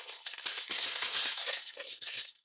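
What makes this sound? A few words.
mussel shells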